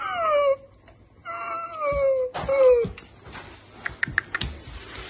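A pet animal gives three drawn-out cries, each falling in pitch, the last one short, followed by a few light clicks.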